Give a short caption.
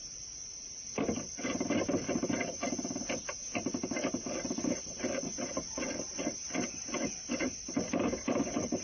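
Steady high-pitched insect buzz.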